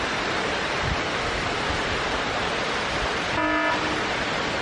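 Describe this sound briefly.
Steady rushing of falling water.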